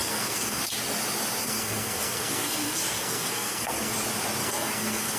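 Eggs being cracked against the rim of a stainless steel bowl: two sharp taps about three seconds apart, over a steady background hiss.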